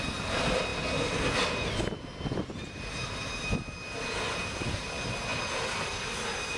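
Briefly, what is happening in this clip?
Double-stack container train's well cars rolling past on steel wheels.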